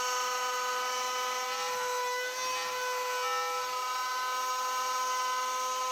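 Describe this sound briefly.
Router spindle of a homemade CNC machine running at high speed with a steady high whine.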